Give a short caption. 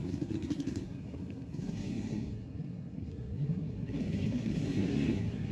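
Mini bike engines running hard in a dirt drag race.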